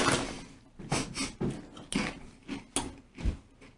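Crinkly potato chip bag rustling as a hand rummages inside it, dying away after the first second, followed by a few scattered short crackles.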